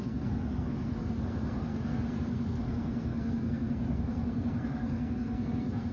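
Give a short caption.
Passenger ship passing close by: a steady low drone of its engines and propellers with a hum, over churning water along the hull.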